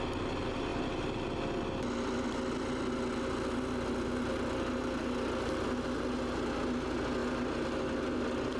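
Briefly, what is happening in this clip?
LiuGong single-drum vibratory roller's diesel engine running steadily as the roller compacts a spread layer of crushed stone.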